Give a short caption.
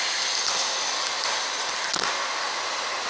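Steady city street background noise, broken by several sharp clicks or knocks.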